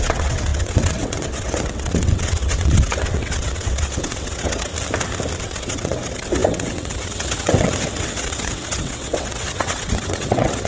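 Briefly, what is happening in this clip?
Black Cat Neon Dragon fountain firework spraying sparks: a continuous hiss with scattered crackles and pops throughout.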